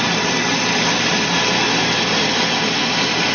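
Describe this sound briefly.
Band saw running and cutting through a thick block of hardwood: a steady rushing blade noise over a constant motor whine.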